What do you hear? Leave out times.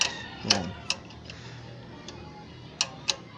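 Steel combination wrench clicking and clinking against the fuel-tank mounting bolt of a motorcycle as the bolt is loosened, in sharp irregular clicks. A rooster crows in the background.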